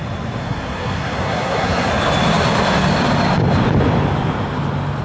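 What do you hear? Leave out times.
Aerial fireworks shells bursting.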